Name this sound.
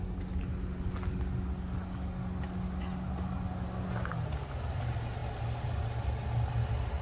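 car engine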